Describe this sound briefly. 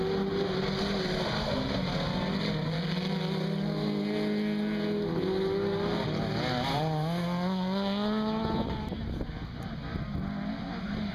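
Several dirt-track race cars racing through a corner, their engines revving hard, one after another. Engine notes climb and drop again and again throughout.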